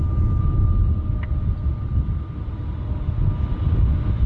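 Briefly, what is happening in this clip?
Several Pacific National NR-class diesel-electric locomotives, coupled together at the head of a freight train, running as they come up and pass close by. A deep, continuous engine rumble.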